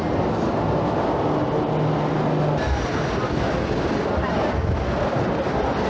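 A Hong Kong double-decker electric tram running along the street, heard from aboard as a loud, steady rumble of wheels on rail and motor.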